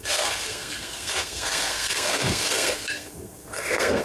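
Close-up mouth sounds of eating watermelon: wet chewing with a few small clicks, then a louder bite into a wedge about four seconds in.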